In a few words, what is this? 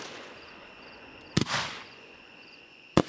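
fireworks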